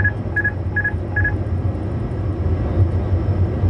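A cockpit alert tone beeping four times in quick succession and stopping about one and a half seconds in, over the steady low rumble of the Bombardier Challenger 350's flight deck on approach.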